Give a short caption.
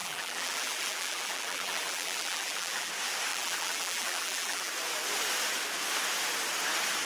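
Water rushing and splashing around moving outrigger canoes as paddle blades dig into the water stroke after stroke.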